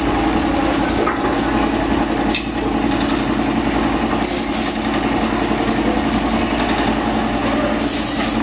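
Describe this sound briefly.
Air compressor running steadily with the hiss of an air spray gun spraying clear coat.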